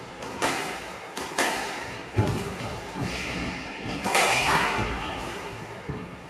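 Squash rally: sharp racket strikes and the ball thudding off the court walls, about six hits, each ringing in the enclosed court. The loudest, deepest thud comes about two and a half seconds in.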